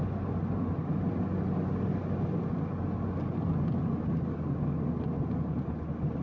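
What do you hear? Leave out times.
A road vehicle driving, its engine running at a steady drone with road noise; the engine note wavers a little but never rises or falls sharply.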